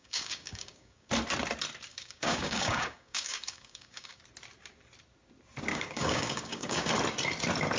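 Lego Bionicle plastic pieces clattering and rattling against each other and the plastic tub as handfuls are scooped and stirred. There is a burst of rattling about a second in, a quiet spell near the middle, then steady rattling from about six seconds in.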